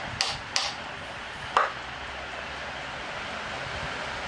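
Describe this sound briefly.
A screwdriver working the centre screw of a distributor dust shield.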